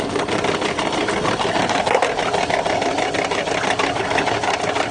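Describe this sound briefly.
Kid Connection toy washing machine running a cycle.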